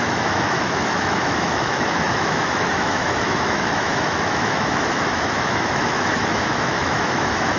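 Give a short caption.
Fast mountain stream rushing over rocks in whitewater: a steady, unbroken rush of water.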